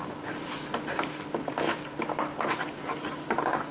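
Light, scattered clicks and taps of plastic as gloved hands press the clear window panel of an air fryer oven door into its plastic frame, more often in the second half.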